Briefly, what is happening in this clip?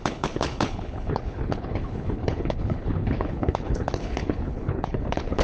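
New Year's Eve fireworks and firecrackers going off all around in a continuous crackle of bangs and deeper booms.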